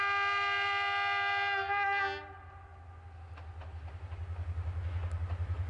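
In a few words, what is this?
train horn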